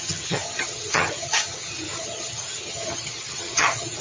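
Stone pestle pounding raw crab in a small stone mortar, a few sharp knocks in the first second and a half and one more near the end, cracking the shells so the juices come out. A pan sizzles steadily underneath.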